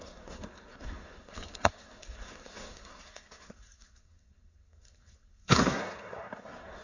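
Footsteps crunching through dry grass and leaf litter, a pause, then a single loud shotgun blast a little past five seconds in, its report trailing off over about a second.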